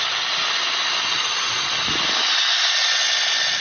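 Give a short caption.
Cordless drill spinning a paint-mixer attachment in a can of thick ablative bottom paint.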